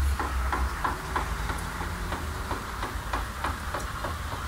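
Light, uneven ticking, about three ticks a second, over a steady low rumble.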